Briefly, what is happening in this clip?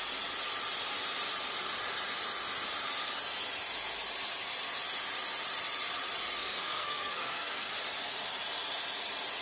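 Electric drill spinning a buffing pad, polishing a headlight lens.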